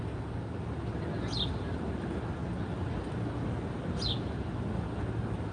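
Steady low rumble of city street traffic, with a bird giving two short, falling chirps, one about a second in and another about three and a half seconds in.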